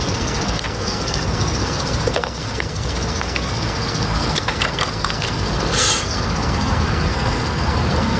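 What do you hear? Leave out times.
A person eating instant yakisoba noodles from a plastic container with chopsticks.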